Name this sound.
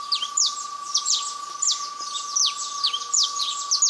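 bird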